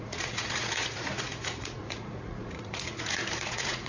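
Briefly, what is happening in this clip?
Round resin diamond-painting drills clicking and rattling inside small zip-lock plastic bags as the bags are handled and shaken, with the crinkle of the thin plastic.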